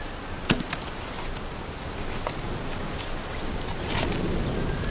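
Open wood fire of a clay pottery firing, crackling with a few scattered sharp pops over a steady hiss and rustle.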